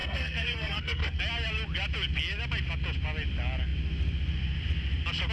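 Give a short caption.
Engine and propeller of an Alisport Yuma ultralight in flight, heard from inside the open-framed cockpit as a loud, steady drone with no change in pitch.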